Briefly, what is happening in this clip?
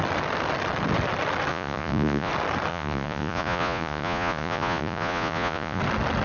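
Heavy rain falling steadily in a dense hiss, with gusts of wind buffeting the microphone.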